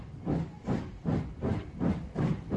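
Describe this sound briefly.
Steam locomotive getting under way.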